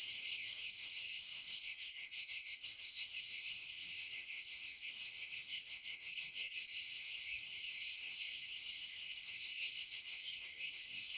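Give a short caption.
A chorus of cicadas calling: a loud, continuous shrill buzz that pulses rapidly.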